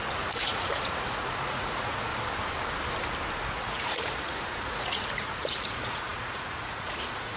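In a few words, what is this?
water splashing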